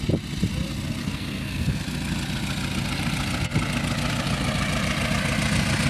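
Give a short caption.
1927 Ford Model T's four-cylinder engine running as the car drives by, growing louder as it comes close.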